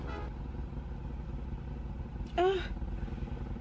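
A car engine idling steadily, heard from inside the cabin, with a short vocal sound from the driver a little under two and a half seconds in.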